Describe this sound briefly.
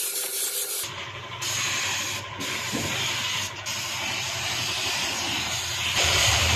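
Compressed-air spray gun hissing as it sprays black paint onto an iron grill, with an air compressor's motor humming underneath.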